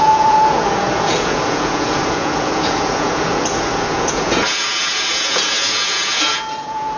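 Automatic spring machine running, with a steady whine at the start and again near the end and a few sharp metallic clicks. About two-thirds of the way through, a hiss lasting about two seconds takes over.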